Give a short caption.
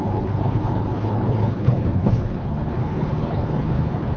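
Engine and road noise of a Peugeot car heard from inside its cabin while driving: a steady low hum.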